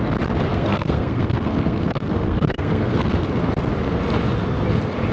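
Busy train station concourse ambience: a steady low rumble, with faint footsteps of passing passengers.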